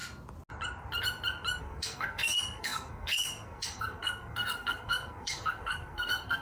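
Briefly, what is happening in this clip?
Cockatiel calls.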